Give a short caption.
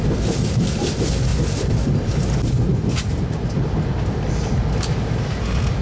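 Steady low rumble of a moving vehicle, with a few light clicks and rattles on top.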